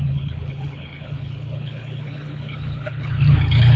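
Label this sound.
concrete scraping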